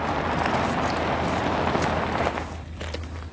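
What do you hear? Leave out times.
A van driving up a gravel drive and coming to a stop.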